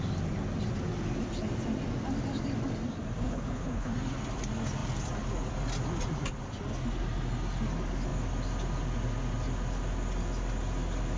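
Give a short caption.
John Deere tractor's engine running steadily under load, heard inside the cab while it pulls a seed drill across the field.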